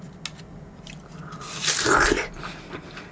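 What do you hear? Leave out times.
Close-miked biting and chewing of watermelon: small wet mouth clicks.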